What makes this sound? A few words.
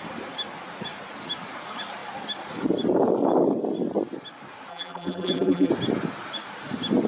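goose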